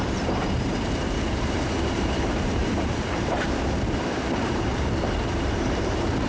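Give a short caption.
British Rail Class 50 diesel locomotive's English Electric V16 engine running under way close by, with wheels rumbling and clacking over the rail joints.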